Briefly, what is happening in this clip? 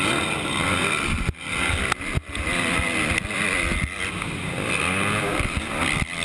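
Motocross dirt bike engine heard through a helmet-mounted camera, revving hard and wavering in pitch as the throttle is worked. The sound dips sharply and briefly several times as the throttle is chopped.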